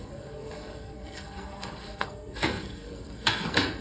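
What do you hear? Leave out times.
A mason's trowel scraping and knocking against a plastic bucket as it scoops out mortar and spreads it on a concrete floor for laying tiles.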